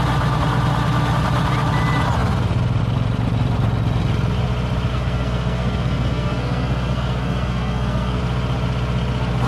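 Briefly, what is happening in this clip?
Diesel engine of a Kubota combine harvester running steadily.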